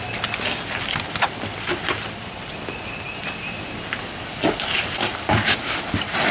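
Scattered, irregular footsteps of a hiker on a damp dirt trail, soft scuffs and knocks that come most often in the last couple of seconds.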